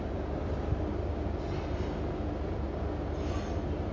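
Steady low background hum with a single soft click about a second in and two brief rustles later on.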